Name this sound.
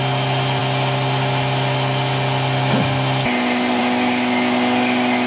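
rotary tool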